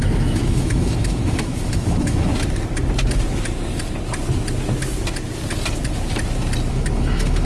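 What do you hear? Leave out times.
Steady low road and engine rumble heard inside the cabin of a moving car, with scattered small clicks and rattles.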